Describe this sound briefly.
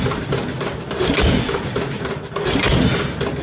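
Nelson Brothers hit-and-miss engine running on its first start, fired by a battery and coil.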